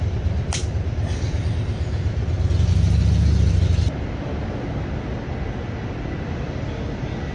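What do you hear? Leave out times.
A steady, low outdoor rumble with no voices, of the kind made by wind on the microphone or distant traffic.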